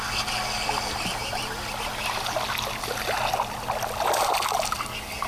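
Small splashes of a topwater frog lure being twitched across pond water, then a loud splash about four seconds in as a bass strikes the frog and churns at the surface.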